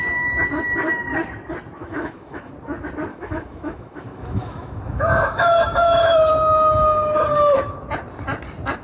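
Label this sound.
rooster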